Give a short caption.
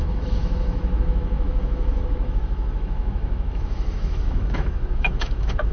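Scania S460 truck's 13-litre six-cylinder diesel running, heard inside the cab as a steady low rumble.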